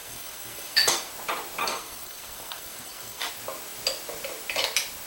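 Irregular metal clicks and clinks as a steel flywheel puller's screws and hand tools are handled and set on an outboard motor's flywheel, loudest about a second in and in a cluster near the end.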